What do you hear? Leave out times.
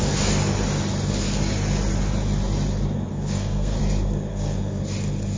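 Chocolate pancake batter sizzling softly as it is ladled into a hot non-stick pan over a medium-low gas flame.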